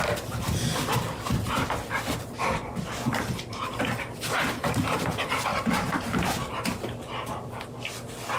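An adult dog and a puppy playing rough, with panting and irregular short scuffling sounds throughout.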